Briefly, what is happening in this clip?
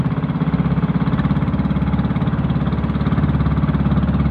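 Engine of a small motorized outrigger boat running steadily under way, a loud continuous drone.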